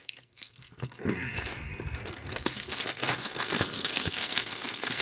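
Plastic wrapping on a sealed trading-card booster box crinkling and tearing as it is pulled open, starting about a second in with a dense run of small crackles.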